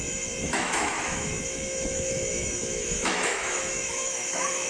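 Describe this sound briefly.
Two-post vehicle lift raising an SUV.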